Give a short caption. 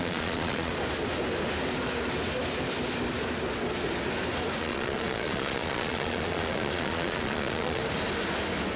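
Freight train of covered hopper cars rolling past, its steel wheels running steadily on the rail.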